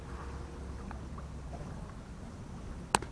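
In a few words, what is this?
dog splash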